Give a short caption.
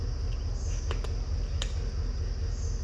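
A cat chewing a chicken foot: scattered sharp crunches of bone and gristle, over a steady low hum.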